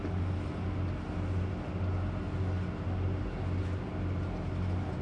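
Steady low hum of the E26-series Cassiopeia sleeper train's cars as they move slowly past, gently pulsing in level, with one sharp click near the end.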